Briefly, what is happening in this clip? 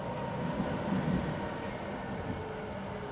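Interior running noise of an E217 series electric train's motor car at speed: a steady rumble of wheels on rails, with a faint level whine from the traction motors.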